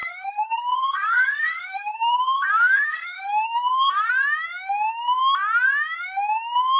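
Fire alarm speaker/strobe sounding a siren-like alert tone: a rising sweep in pitch that cuts off sharply at the top and restarts about every one and a half seconds. This is the evacuation alert tone played between the voice messages.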